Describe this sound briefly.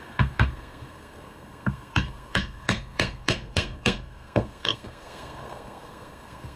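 A mallet striking a leather stitching chisel upright in the leather, punching stitch holes. Sharp taps: two quick ones, a single one.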